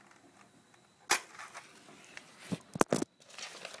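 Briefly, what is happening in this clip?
Handling and rustling of a paper photo print, with scattered sharp clicks.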